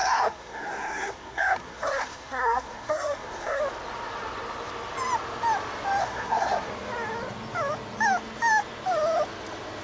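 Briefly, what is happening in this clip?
A young puppy whimpering.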